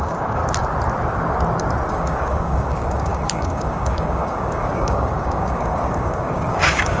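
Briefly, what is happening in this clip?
Dying campfire embers giving off sparse, faint crackles and ticks over a steady low outdoor background noise.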